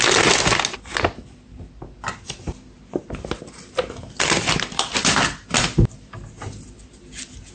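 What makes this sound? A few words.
toy packaging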